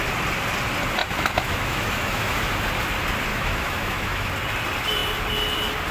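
Steady background hiss, with a few light metal clicks about a second in as the crankshaft is worked into the motorcycle engine's aluminium crankcase half. A brief faint high beep sounds past the middle.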